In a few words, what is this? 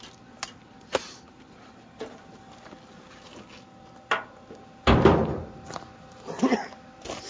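welder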